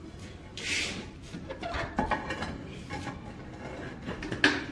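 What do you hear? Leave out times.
A large ceramic floor tile being set onto a wet mortar bed.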